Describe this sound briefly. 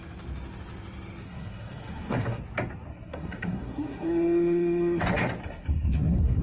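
Toyota 7FBM25 battery-electric forklift's motor whining.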